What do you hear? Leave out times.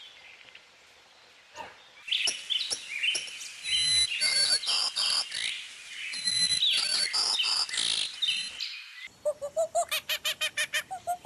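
A string of different animal calls. First comes a dense run of chirping.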